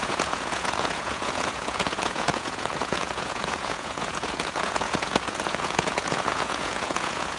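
Heavy rain falling on a camping tarp overhead: a steady hiss of rain with many sharp taps of single drops striking the sheet.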